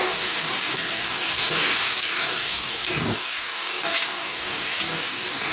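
Chicken and pork belly sizzling in a hot wok while a metal spatula stirs and tosses them. The spatula scrapes and clicks against the wok about once a second.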